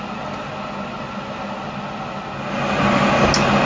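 Milling machine running with a steady hum that grows louder and brighter about two and a half seconds in.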